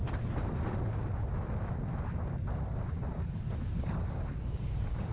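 Wind buffeting the microphone over the steady road and engine noise of a moving motorcycle, a loud, unbroken rumble.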